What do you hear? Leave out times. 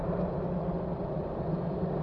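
Air Tractor's turboprop engine running steadily on the ground, with an even low hum and no change in speed.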